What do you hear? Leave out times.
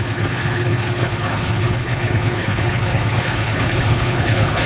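Diesel-electric locomotives with EMD and ALCO engines working hard to haul a loaded grain train up a grade: a steady low engine drone that grows louder as they approach and pass close by.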